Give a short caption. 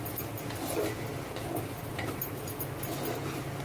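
A spoon scraping and knocking against a cooking pot while a bitter-gourd stir-fry is sautéed.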